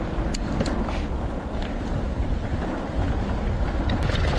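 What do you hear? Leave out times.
Wind buffeting the camera microphone on a mountain-bike descent. Scattered clicks and rattles come from the bike over rough trail.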